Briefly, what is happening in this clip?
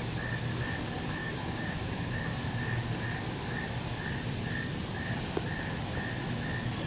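Evening chorus of crickets and other insects: a steady high pulsing trill.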